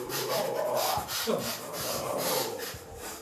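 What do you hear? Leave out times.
Amplified mouth noises played through a small VOX amp: harsh rasping breath sounds in quick repeated strokes, mixed with vocal tones that slide up and down in pitch.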